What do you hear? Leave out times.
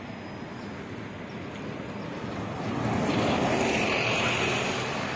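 Road traffic passing: vehicles go by one after another, each swelling and fading.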